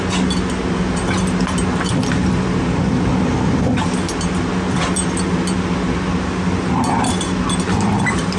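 Puppies and an adult dog play-fighting, with a few short puppy yips and whimpers late on and scattered clicks and scuffles, over a steady low hum.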